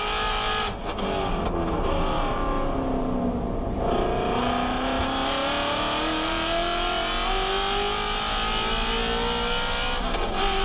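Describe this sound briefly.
Ford Mustang Shelby GT350's 5.2-litre flat-plane-crank V8 at full throttle, heard from inside the cabin.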